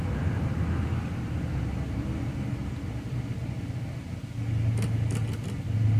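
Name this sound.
rumble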